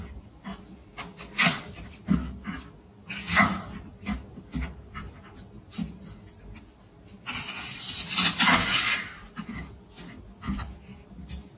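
Chef's knife trimming spring onions on a wooden cutting board: scattered taps and cuts of the blade on the wood, with a longer rasping stretch ending in a sharp knock about eight seconds in.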